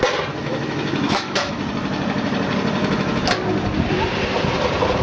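Steady running of a french fries processing machine's electric motor, with a few sharp metal knocks as a stainless steel mesh basket of cut potato strips is handled against the machine.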